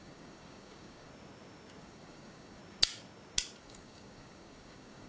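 Small metallic clicks of a pick wire and tension wrench working the levers inside an old Squire three-lever padlock, with two sharp clicks about half a second apart a little past halfway and a few faint ticks, over a steady hiss.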